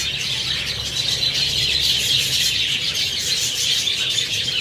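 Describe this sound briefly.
A large colony of budgerigars chattering and chirping together.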